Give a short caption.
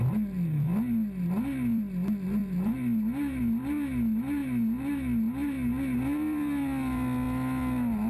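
Kawasaki ZX-6R 636 inline-four race engine revved up and down in quick repeated blips.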